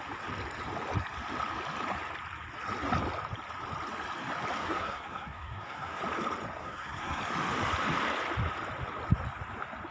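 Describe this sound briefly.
Small sea waves washing onto a shallow sandy shore.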